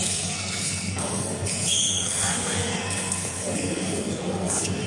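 Badminton play in a large sports hall: sharp racket strikes on the shuttlecock and short squeaks of court shoes on the court mat, ringing in the hall, over a steady low hum.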